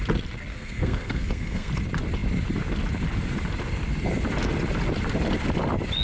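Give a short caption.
Wind rushing over a GoPro Hero 8's microphone, mixed with the constant clatter and rattle of a YT Tues downhill mountain bike's tyres, chain and suspension over rocks and roots at speed.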